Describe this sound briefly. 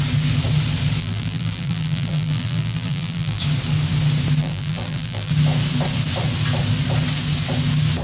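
Vegetable fried rice sizzling on a teppanyaki iron griddle, a steady hiss over a low hum.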